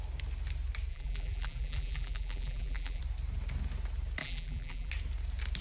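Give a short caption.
Douglas fir log dragged downhill by a winch cable through brush and forest litter, twigs and branches snapping and crackling in a scatter of clicks.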